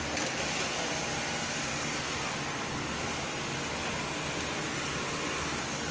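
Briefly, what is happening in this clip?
Steady rain, heard from under an umbrella, with a low steady hum underneath.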